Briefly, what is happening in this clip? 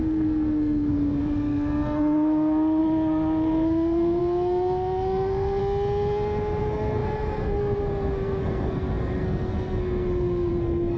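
Motorcycle engine heard from on the bike at track speed, its note climbing and falling as the rider works the throttle through the corners.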